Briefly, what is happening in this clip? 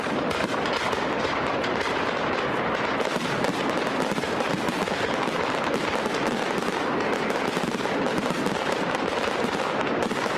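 Professional aerial fireworks display firing a dense, continuous barrage: many rapid bangs and crackling bursts overlapping without a break.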